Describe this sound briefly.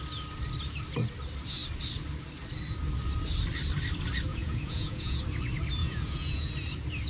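Several small wild birds chirping and whistling, many short overlapping calls.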